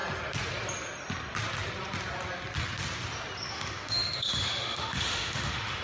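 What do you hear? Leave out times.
Indoor pickup basketball: a basketball bouncing on a hardwood gym floor with repeated sharp knocks, sneakers squeaking in short high chirps, and players' voices calling out, all echoing in a large gym.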